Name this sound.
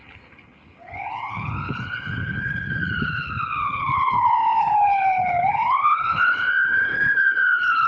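siren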